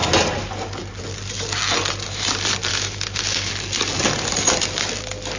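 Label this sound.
cling film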